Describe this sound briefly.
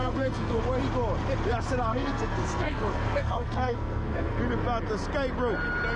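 Heavy diesel engines running.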